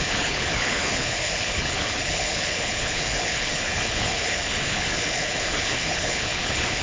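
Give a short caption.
Handheld electric angle grinder running steadily with a red abrasive disc pressed against the edge of a knife blade cut from old saw-blade steel. It makes a steady high whine over a hiss of metal being ground.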